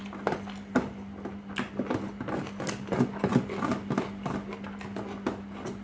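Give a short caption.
Eating by hand: fingers squeezing and scooping rice and chicken on a stainless-steel tray, with chewing and mouth smacks, heard as many small irregular clicks and smacks over a steady low hum.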